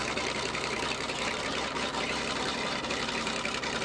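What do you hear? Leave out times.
Bulldozer engine running steadily as the machine pushes snow with its blade.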